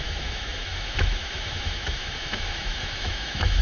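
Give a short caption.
Whitewater rapids rushing and churning around an inflatable raft as it runs through them: a steady hiss of white water with irregular low rumbles and a few sharp knocks.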